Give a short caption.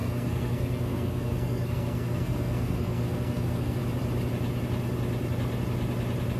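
Brastemp BWK14 14 kg top-load washing machine in its spin cycle, the basket of jeans spinning at a steady speed with a steady, even motor hum.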